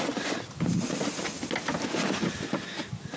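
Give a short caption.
Wooden frame pieces of a folding kayak knocking and scraping against the hull as they are tugged out, heard as a string of short, irregular knocks with handling rustle.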